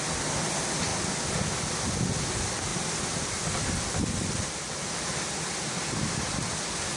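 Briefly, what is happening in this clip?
Severe squall-line windstorm, 60–70 mph winds driving heavy rain: a steady loud rush of wind and rain.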